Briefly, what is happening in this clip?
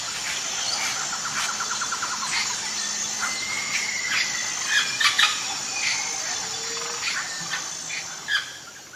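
Wild birds chirping and calling.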